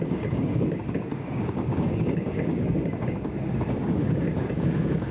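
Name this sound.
train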